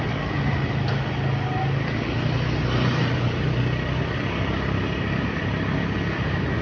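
Motorcycle engine running steadily at cruising speed, its low hum under a constant rush of wind and road noise on the microphone.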